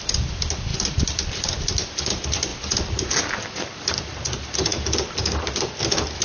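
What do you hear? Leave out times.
Kayak tie-down strap and buckle hardware being worked to fasten two kayaks to a bumper-mounted rack: a long run of quick, irregular sharp clicks and rattles over a low rumble of handling.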